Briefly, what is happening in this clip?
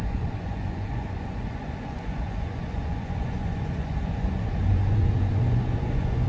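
Cabin noise of a 2022 Chevrolet Tahoe RST on the road: a steady low rumble of tyres and its 5.3-litre V8, with little wind noise.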